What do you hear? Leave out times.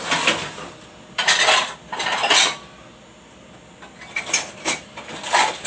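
Kitchen dishes and utensils clattering and clinking in several short bouts.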